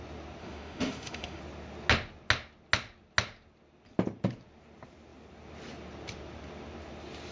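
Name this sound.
cordless drill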